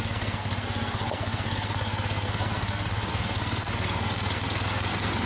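Ford 601 Workmaster tractor's four-cylinder engine running steadily at low speed, a fast, even, low-pitched putter with no revving.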